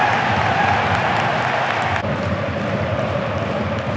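Steady hubbub of a football stadium crowd, its tone shifting slightly about two seconds in.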